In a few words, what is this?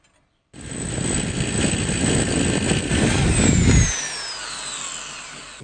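electric drill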